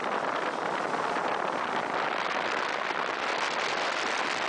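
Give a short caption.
Motorboat running at speed: a dense, steady rush of wind buffeting the microphone and of churning wake water, with no clear engine pitch standing out.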